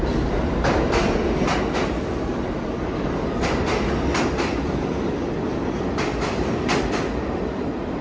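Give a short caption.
New York City subway train moving along the station: a steady rumble, with the wheels clacking over rail joints again and again.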